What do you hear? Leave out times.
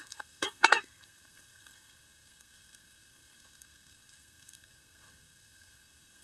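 A cleaver blade scraping the scales off a whole freshwater pomfret on a wooden stump: scattered light scrapes.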